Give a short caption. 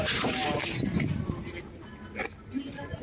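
Cardboard sleeve of a vinyl LP being handled and turned over.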